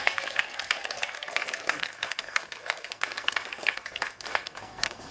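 A group of guests applauding, dense irregular clapping with a few voices calling out among the claps.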